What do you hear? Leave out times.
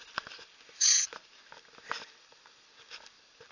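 Handling noise on the camera: irregular small scratches and taps.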